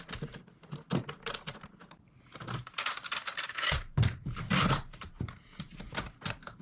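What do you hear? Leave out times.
Irwin parallel bar clamps being set and tightened on a glue-up: scattered clicks and knocks of the clamp jaws and bars, with short stretches of scraping.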